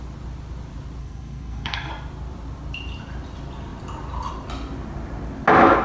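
Glass jars and a drinking glass handled on a kitchen counter: a few faint knocks and a brief clink, then one sharp, loud knock of glass set down near the end.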